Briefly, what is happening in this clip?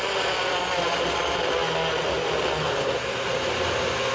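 Personal cup blender running steadily as it blends a banana smoothie.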